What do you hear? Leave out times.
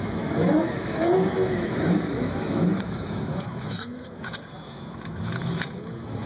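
Classic Shelby Mustang V8 engine running, heard from inside the car's cabin, with keys jangling and sharp handling clicks near the microphone throughout.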